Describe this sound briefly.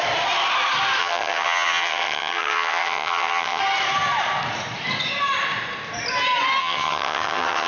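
A basketball being dribbled and bounced on a wooden gym floor, with short repeated thumps, under steady shouting and calling from players and spectators in a large, echoing gym.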